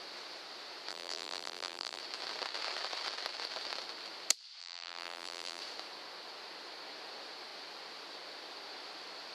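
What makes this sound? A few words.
rain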